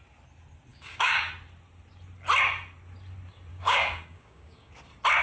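Dog barking: five single barks, evenly spaced about a second and a half apart.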